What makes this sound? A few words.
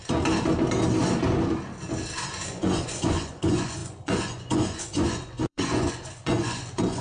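spoon in pan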